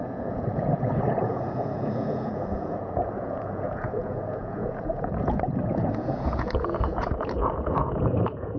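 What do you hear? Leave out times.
Underwater scuba breathing heard through a camera housing.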